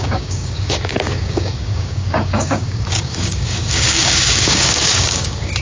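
Scratchy rustling and handling noise from someone searching a chicken coop: a few sharp clicks and knocks, then about a second and a half of rustling about four seconds in, over a low steady hum.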